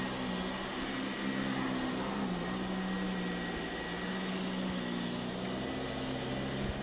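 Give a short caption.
Sanitaire SC679J heavy-duty upright vacuum cleaner running steadily while pushed over carpet. It makes a constant motor hum with a thin high whine on top, and its pitch dips and recovers a few times.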